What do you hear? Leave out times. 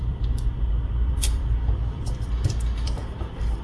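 Light handling noises of a phone battery and its adhesive film being worked by hand on a work mat: small plastic clicks and taps.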